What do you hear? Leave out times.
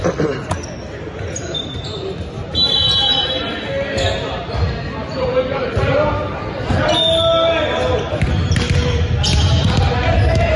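Volleyball play in a gymnasium: a volleyball bounced on the hardwood floor and struck, with repeated sharp knocks and short high squeaks of sneakers on the floor, echoing in the large hall.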